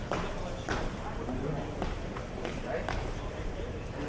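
Footsteps of several people walking on a hard stone floor, sharp irregular clicks of shoe heels, over a low background of indistinct voices.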